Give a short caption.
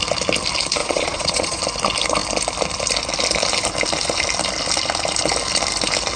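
Boiling water poured in a steady stream into a stainless-steel pressure cooker already holding stock, splashing into the liquid as the pot is filled to its maximum line.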